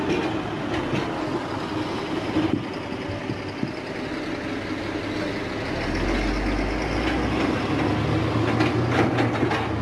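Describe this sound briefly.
Diesel engine of a Caterpillar motor grader running steadily close by as its blade pushes dirt and rocks.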